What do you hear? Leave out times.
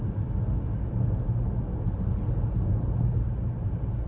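Car driving on the road: a steady low rumble of road and engine noise, with a few light knocks along the way.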